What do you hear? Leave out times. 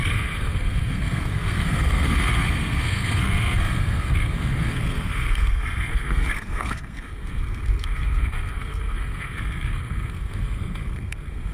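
Wind rumbling on an action camera's microphone during a descent on snow, over the hiss and scrape of edges sliding across packed snow, which swells and fades with the turns.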